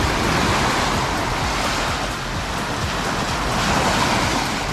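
Ocean surf washing in steadily, swelling twice, near the start and again about four seconds in.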